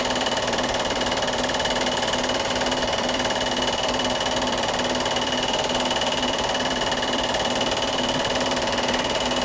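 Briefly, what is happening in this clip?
Steady mechanical whir and hiss with a few constant hum tones, unchanged across the picture's scene cuts: background noise on an old silent film's soundtrack, not a sound from the scene.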